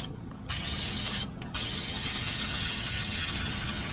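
Aerosol spray-paint can spraying: a hiss starts under a second in, breaks off briefly around a second and a half, then runs again in a longer spray that stops just before the end.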